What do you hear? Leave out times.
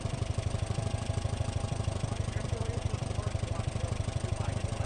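An old forklift's engine idling steadily, with an even, rapid low pulse.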